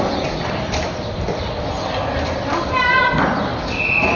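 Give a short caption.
Hoofbeats of several polo ponies galloping on the arena's dirt footing, with voices calling out a few times in short bursts.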